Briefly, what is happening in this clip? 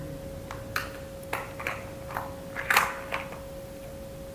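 Plastic toy cars clacking against each other and against a plastic toy track as they are handled, about ten irregular sharp knocks.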